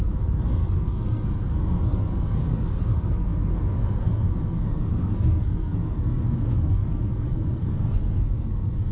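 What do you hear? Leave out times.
Car driving at a steady speed on the road: an even, low rumble of engine and tyre noise.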